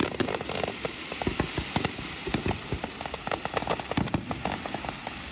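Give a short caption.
Aerial fireworks display.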